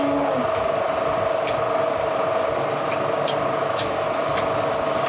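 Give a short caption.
Eating sounds of people eating rice by hand from steel plates: scattered short clicks and smacks over a steady hum.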